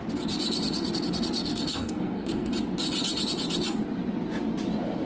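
Quick, evenly spaced hand-scraping strokes across a freshly quenched steel san mai cleaver blade clamped in a vise, in two bursts, followed by a few single strokes near the end.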